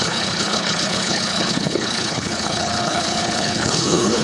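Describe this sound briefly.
Audi A4 1.9 TDI four-cylinder turbodiesel through a custom straight-through exhaust.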